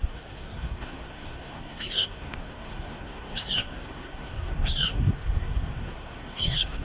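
Northern flicker calling at the nest: five short, high, downward-sweeping calls, one about every second and a half. A low rumble sounds underneath around the middle.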